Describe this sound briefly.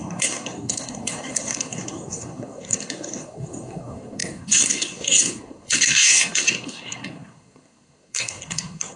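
An Allen key clicking and clinking against small screws and the metal carriage plate and stepper motor bracket of a Creality Ender 3 as they are screwed together, many light irregular ticks.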